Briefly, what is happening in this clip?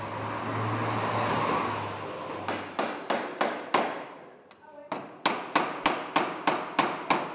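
Hammer blows on sheet metal at a workbench, sharp and ringing.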